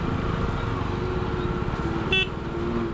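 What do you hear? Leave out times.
A car driving up a rough, broken mountain road.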